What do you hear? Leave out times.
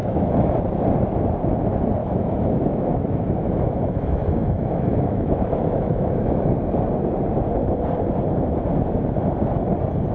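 Passenger train running on the Nilgiri Mountain Railway, heard from aboard: a steady running noise of the carriage on the rails.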